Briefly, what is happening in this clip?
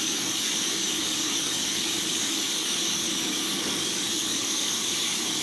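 Large vertical band sawmill running and cutting through a log: a steady, high-pitched whine from the blade, holding on without a break.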